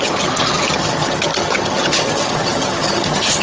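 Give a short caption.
Foil trading-card pack wrappers crinkling and a stack of baseball cards being handled and flicked through, in irregular rustles and small sharp clicks.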